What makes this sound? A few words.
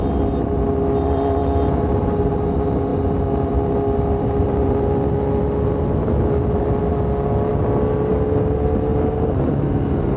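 motorcycle engine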